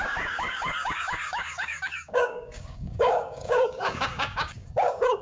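Fierce barking and snarling like an angry dog: a dense run of rapid barks, a brief break about two seconds in, then more separate barks.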